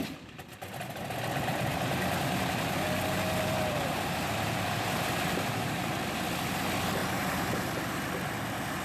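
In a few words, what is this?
aircraft engine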